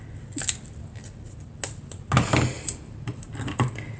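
Handling noises of paper-crafting at a cutting mat: a few short clicks and rustles as a roll of foam tape is handled and a small piece is worked off it, the busiest stretch a little past halfway.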